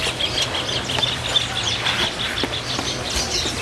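Birds calling: a rapid run of short, high, evenly spaced notes for the first two seconds or more, with scattered chirps over it.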